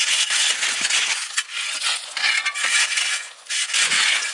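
Small snow shovel scraping and carving into the packed snow wall of a snow cave, a rapid run of short scrapes.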